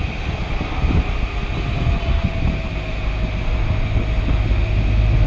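Wind rumbling on a bike-mounted GoPro's microphone while a mountain bike rides along the road at about 25 km/h, a steady low rumble with a faint thin hum in the middle.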